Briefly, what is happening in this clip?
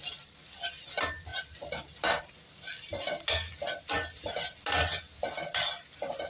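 A spoon stirring onion paste and freshly added ground spices as they fry in hot oil in a pan: a light sizzle under irregular scrapes and knocks of the spoon against the pan.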